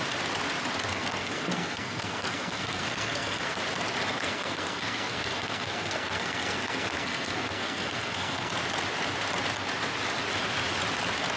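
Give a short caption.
HO-scale model freight cars rolling past on the track.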